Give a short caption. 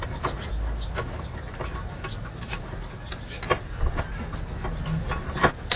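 Needle-nose pliers gripping and bending a small metal model-car door panel held in a bench vise, giving scattered small metallic clicks and ticks.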